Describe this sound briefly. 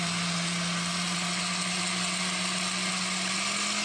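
Countertop blender with a glass jar puréeing a chile, tomato and spice sauce.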